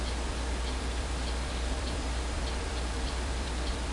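Steady low electrical hum with hiss in the background of the recording, and a few faint ticks.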